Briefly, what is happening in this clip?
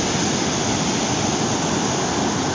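Sea surf washing up a sandy beach.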